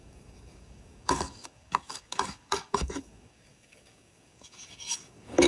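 A quick run of six or seven light taps, a paintbrush dabbing stain onto a hard plaster model street, then a louder clatter near the end as a plastic water cup is handled.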